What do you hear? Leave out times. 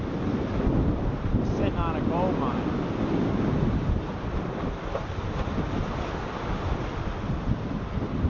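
Surf and wind buffeting the microphone.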